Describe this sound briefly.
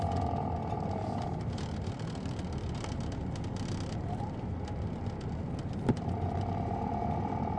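A 2007 MCI D4500CL coach's Caterpillar C13 ACERT diesel with Allison automatic transmission, heard from inside the cabin.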